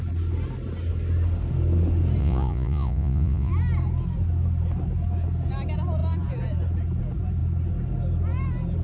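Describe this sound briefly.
Boat engine running steadily with a low drone as the boat moves under way, over the rush of wind and water.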